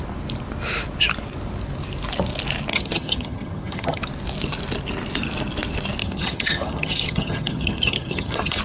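Close-miked wet chewing and lip smacks of a person eating a soft steamed dumpling smothered in melted mozzarella and spicy sauce, with a bite partway through and irregular short clicks of the mouth throughout.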